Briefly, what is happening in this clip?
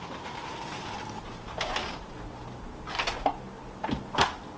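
Ivy (Hedera) being pulled off a brick wall: irregular snaps and crackles of its stems, with rustling of the leaves and a longer rustle near the two-thirds mark.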